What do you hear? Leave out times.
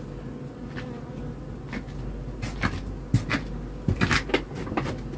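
Honeybees humming steadily from the stacked hives, with scattered clicks and knocks.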